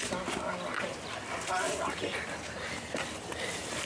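A few sharp clicks or knocks, three in all, with a faint, indistinct voice underneath.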